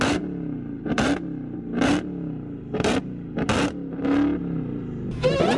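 Dodge Charger SRT Hellcat's supercharged HEMI V8 being revved through its exhaust in short, sharp blips, about one a second, each a quick rise and fall over the idle. Near the end a longer rev comes in.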